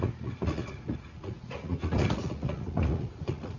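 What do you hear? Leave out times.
Boxing sparring in a ring: irregular thuds and slaps of gloved punches and footwork on the ring canvas.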